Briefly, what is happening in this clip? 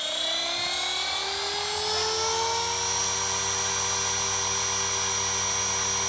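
Align T-Rex 450 Pro electric RC helicopter spooling up.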